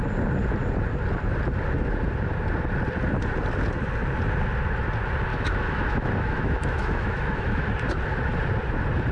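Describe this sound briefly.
Steady wind noise on a bicycle-mounted camera's microphone while riding at about 25 mph.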